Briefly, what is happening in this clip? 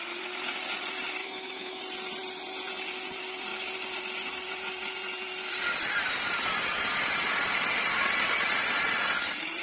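Bench-mounted table saw running while a long white panel is ripped.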